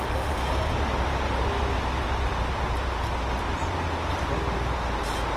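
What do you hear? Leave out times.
Steady rushing noise of water pouring through a dam into the river below, with a few faint ticks over it.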